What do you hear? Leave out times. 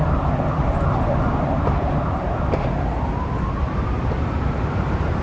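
City street traffic noise.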